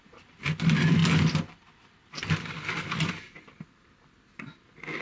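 A large stiff paintbrush dry brushing over a model's sanded, textured surface: two fast scratchy scrubbing bursts of about a second each, then two short brush strokes near the end.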